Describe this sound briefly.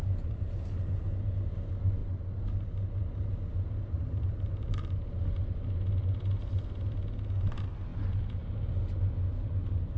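Steady low rumble of engine and road noise inside a car's cabin as it drives along.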